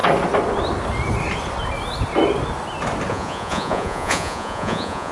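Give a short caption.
Outdoor ambience with birds chirping now and then. A few light knocks and faint voices come through.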